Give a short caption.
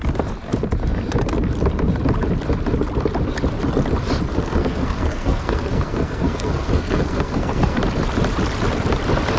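Steady rush of water along the hull of a moving fishing kayak.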